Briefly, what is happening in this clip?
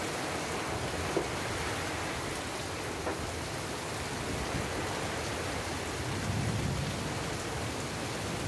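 Heavy rain falling steadily through trees and onto a tarpaulin awning and corrugated metal roof, with runoff streaming off the awning's edge.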